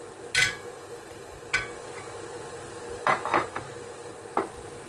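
Stainless steel steamer pots and dishes clinking and knocking as modaks are loaded into the tiers for steaming: a string of about seven sharp metal knocks, the loudest at the start and about half a second in, with a quick cluster past the halfway point.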